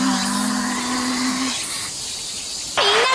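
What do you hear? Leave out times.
A short burst of TV-static noise that cuts off abruptly.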